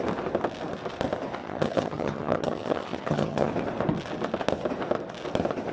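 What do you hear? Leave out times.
Many fireworks going off at once across the town: a continuous crackle of scattered bangs and firecrackers, near and far.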